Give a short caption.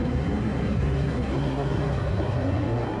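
A motor vehicle passing by.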